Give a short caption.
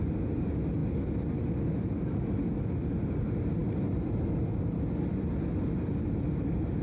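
Steady cabin noise of an Airbus A320neo in flight, heard from inside the passenger cabin: a constant engine drone and rushing airflow with a steady low hum running through it.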